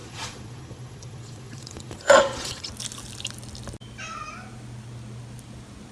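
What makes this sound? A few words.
knock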